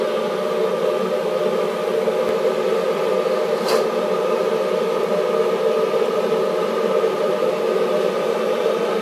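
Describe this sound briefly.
High-output jet wok burner running with a steady, even rush of flame under a carbon steel wok being heated to burn off its factory oil. Three or four light clicks come as the wok is shifted and rotated on the burner.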